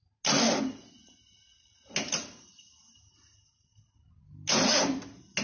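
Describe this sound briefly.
Starter of a VW Type 4 air-cooled engine jolting in short tries as a jumper wire is touched to the solenoid terminal. There are about seven sharp bursts, the later ones longer.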